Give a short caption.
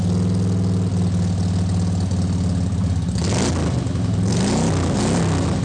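2002 Harley-Davidson Road King's fuel-injected V-twin, bored out to 95 cubic inches, running through Wild Pig aftermarket mufflers.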